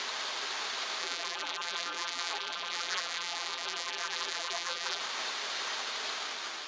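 Steady rush of running water, fading out near the end.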